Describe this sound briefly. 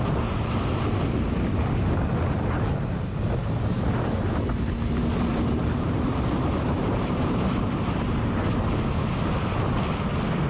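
Motorcycle engine running at riding speed under heavy wind noise on the microphone.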